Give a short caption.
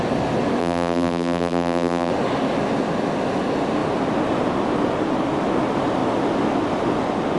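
Loud, steady rushing of water.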